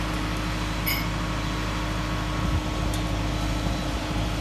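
Skid-steer loader's engine running at a steady speed, an even low hum.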